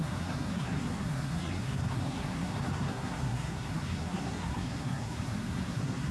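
Steady low rumble with faint, scattered bird chirps over it, a few more of them near the end.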